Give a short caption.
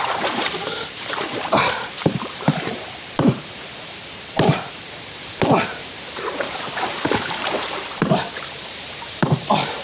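Short-handled hatchet chopping into a waterlogged palm log.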